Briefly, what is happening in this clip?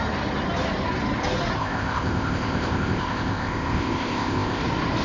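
Heavy truck's diesel engine running steadily.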